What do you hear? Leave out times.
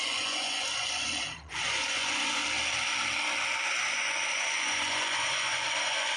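Small metal grain mill, driven by a toy tractor through a shaft, grinding wheat into flour.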